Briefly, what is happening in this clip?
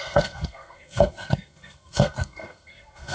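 A knife chopping vegetables on a hard surface.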